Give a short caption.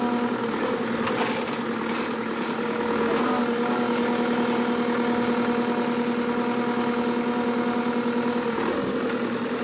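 Diesel engine of a JCB 3CX backhoe loader running steadily under load as its backhoe bucket digs into sand.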